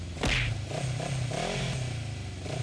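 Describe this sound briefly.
Off-road motorcycle engine revving up and down again and again.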